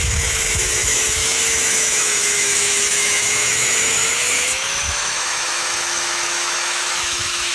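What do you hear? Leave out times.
Corded angle grinder with a cut-off wheel cutting through expanded metal mesh: a steady motor whine over a harsh grinding hiss.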